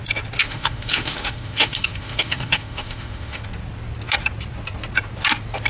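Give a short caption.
Hand ratchet clicking in short runs as 10 mm radiator mounting bolts are backed out, with scattered metal clinks from the tools between runs.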